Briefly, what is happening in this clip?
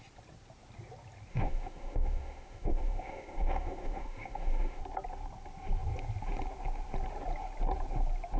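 Underwater noise picked up through a camera housing: a faint steady whine.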